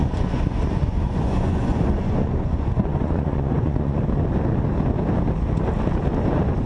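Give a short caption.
Car engine accelerating.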